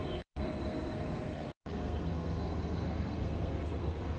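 Train standing at a station platform: a steady, noisy running sound that drops out briefly twice, joined about two seconds in by a low steady drone.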